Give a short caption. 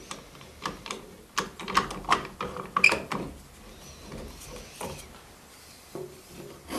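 Spokeshave taking shavings off a hickory hammer handle held in a vise.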